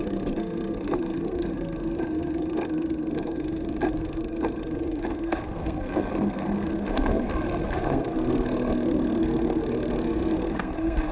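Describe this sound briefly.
Riding noise of a bicycle picked up by a camera mounted on its frame: a steady hum and rushing from the tyres and passing air, with a few sharp rattles from bumps, growing louder as the bike picks up speed.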